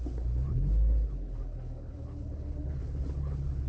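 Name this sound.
car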